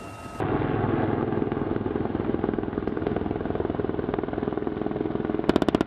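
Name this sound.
helicopter gun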